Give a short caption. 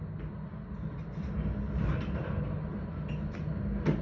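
Low, steady rumble of street traffic with a tram standing on the tracks, scattered with short clicks and knocks.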